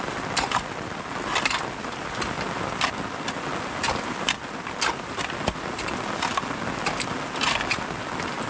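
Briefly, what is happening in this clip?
Steady rain falling, with sharp, irregular drop ticks throughout.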